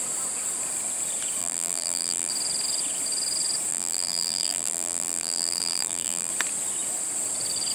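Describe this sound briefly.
Insects buzzing in a constant high-pitched drone.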